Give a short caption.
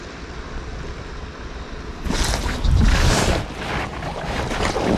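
Wind rumbling on the microphone over a pontoon boat on the water.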